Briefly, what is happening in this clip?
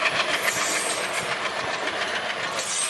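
WDG3A diesel locomotive's ALCo 251 engine working hard under full throttle as it accelerates.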